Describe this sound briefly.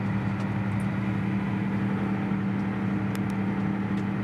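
Valtra T174 tractor's six-cylinder diesel engine heard from inside the cab, running steadily at a constant pitch under load while pulling a five-furrow reversible plough.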